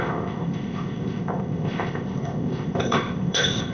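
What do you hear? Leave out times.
Metal spoon clinking against a small glass bowl while stirring a dressing.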